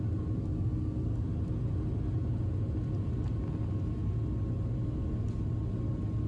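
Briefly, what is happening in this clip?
Boeing 737's turbofan engines at takeoff thrust, heard from inside the cabin over the wing.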